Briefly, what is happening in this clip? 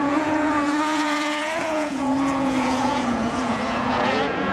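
Several autocross buggies racing on a dirt track. Their engines run hard and rise and fall in pitch as the cars accelerate and lift for the corners.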